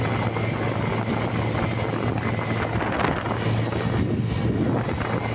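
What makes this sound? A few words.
motorcycle engine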